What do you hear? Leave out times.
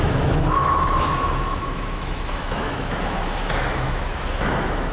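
Table tennis ball clicking back and forth between the paddles and the table in a rally, a long run of quick sharp ticks.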